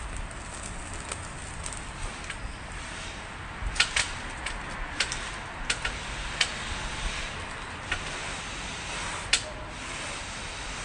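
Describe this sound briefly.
Wood burning in a small stainless wood-gas camp stove.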